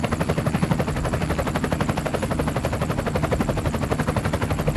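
Helicopter-rotor chopping sound for a toy helicopter being flown by hand: a rapid, even stream of thuds, about fifteen a second, that keeps up without a break.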